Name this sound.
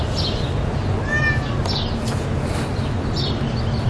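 cat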